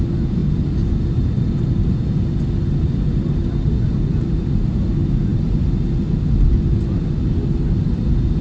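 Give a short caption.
Steady low rumble of an Airbus A320-200's engines and airframe heard from inside the cabin while the jet taxis.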